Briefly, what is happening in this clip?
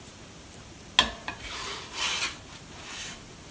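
A spatula scraping across a hard black plate as it slides under a pancake.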